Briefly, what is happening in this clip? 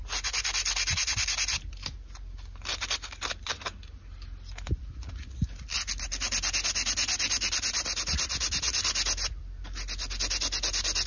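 Sanding a plastic scale-model part.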